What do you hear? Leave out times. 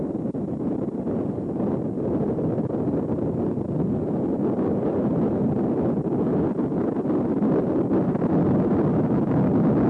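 Steady rumble of a moving road vehicle, engine and road noise with wind on the microphone.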